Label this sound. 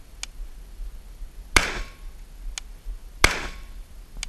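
rifle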